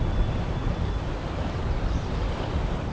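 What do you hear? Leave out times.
Songbirds singing short trilling phrases again and again over a steady hiss of outdoor ambience.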